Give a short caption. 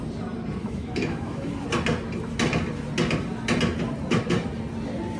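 Spatula clacking and scraping against a frying pan as fried rice is stirred over a gas burner.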